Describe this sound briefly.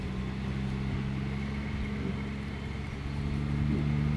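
A vehicle engine running steadily at idle.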